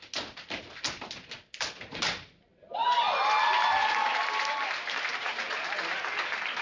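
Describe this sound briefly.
Step team stepping.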